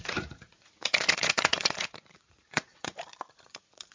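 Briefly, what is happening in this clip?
Hollow plastic surprise-egg shells clicking and rattling as they are handled.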